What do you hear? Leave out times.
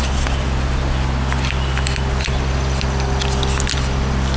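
Light, scattered clicks and taps of a small handcrafted wooden puzzle with a metal piece being turned and pressed in the hands, over a steady low background hum.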